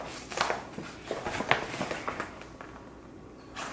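Softbox fabric and its silver reflective lining rustling and crinkling as it is handled, with a few short scrapes and taps as a thin support rod is pushed through the cover's tabs.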